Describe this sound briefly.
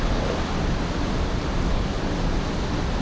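Ocean surf and wind: a steady, even rushing noise with no separate wave crashes standing out.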